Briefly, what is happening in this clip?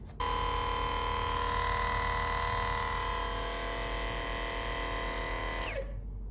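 Percussive massage gun running.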